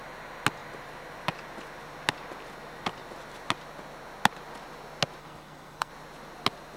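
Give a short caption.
A football being kept up.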